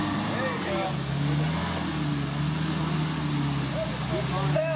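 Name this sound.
off-road vehicle engine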